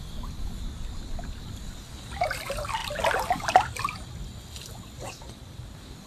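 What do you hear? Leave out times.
Shallow stream water trickling and splashing around a wading angler's legs, with irregular louder splashes.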